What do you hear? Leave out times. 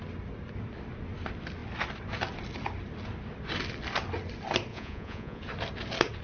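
Scissors snipping through a natural sea sponge, a series of irregular cuts.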